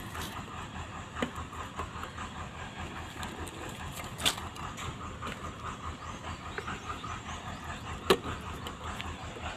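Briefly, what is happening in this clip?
Lonking road roller's diesel engine idling steadily, with a few sharp clicks over it.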